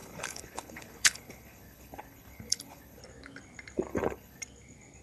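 Close-miked chewing and mouth sounds of eating: scattered short wet clicks and smacks, the sharpest about a second in, with a fuller burst of sound about four seconds in.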